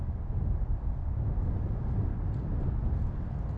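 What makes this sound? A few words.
wind noise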